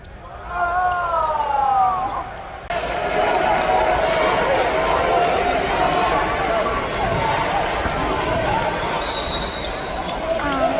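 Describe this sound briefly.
Arena crowd chatter during a college basketball game, with a basketball bouncing on the court.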